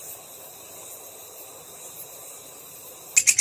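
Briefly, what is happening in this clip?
Walang kecek katydid calling.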